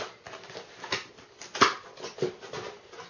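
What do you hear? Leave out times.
Hands handling packaging: a cardboard box is turned and its flaps are opened, a foam sheet is pulled out, and plastic bags crinkle, with frequent small knocks and scrapes.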